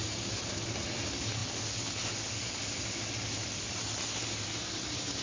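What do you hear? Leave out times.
Thin salmon fillets sizzling steadily in hot olive oil in a very hot cast-iron pan as they are blackened.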